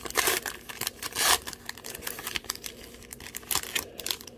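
Paper trading-card pack wrapper being torn and crinkled open by hand, a series of crackling rips and rustles that are strongest in the first second and a half, then lighter ticks and rustling. The wrapper is a tough one that resists tearing.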